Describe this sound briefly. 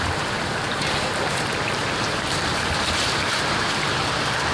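Hotteok (sweet filled pancakes) frying in oil on a griddle, a steady sizzling hiss.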